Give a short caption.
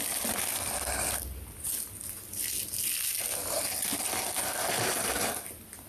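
Small plastic rubbish bags crinkling and rustling in irregular bursts as they tumble into the plastic hopper of a 3D-printed model rubbish truck, with light clicks and knocks of the plastic parts.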